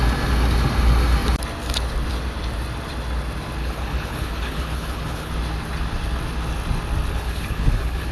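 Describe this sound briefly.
Tractor engine running steadily under load while pulling a reversible plough through the soil, with wind rumbling on the microphone.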